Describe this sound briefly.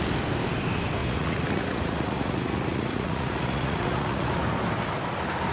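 Steady city road traffic noise, many vehicles passing.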